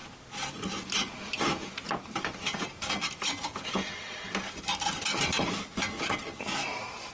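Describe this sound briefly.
Hands securing the fuel pump's wiring pigtail on top of a fuel tank: irregular clicks, taps and rubbing of wire and plastic against the tank.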